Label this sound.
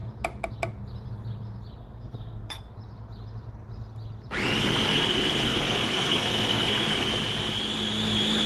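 blender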